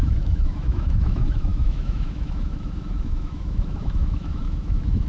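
Low wind rumble buffeting the microphone, with a faint wash of lake water, and a faint steady high whine from about half a second in.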